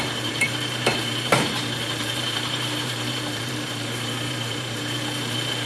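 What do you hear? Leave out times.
Metal lathe starting up and running steadily, spinning a cut-down section of a 5.3 L LS engine block in its chuck, with a constant motor hum and a high whine.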